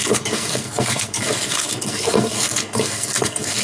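A hand kneading raw minced meat mixed with chopped onion in a stainless steel bowl: irregular soft slaps and squishes, about three or four a second.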